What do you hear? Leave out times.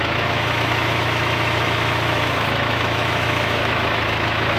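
Tractor engine running, heard from inside the cab, its note shifting a few times as engine speed changes.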